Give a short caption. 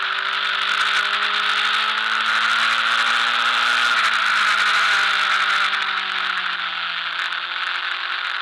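Sport motorcycle engine running hard on track.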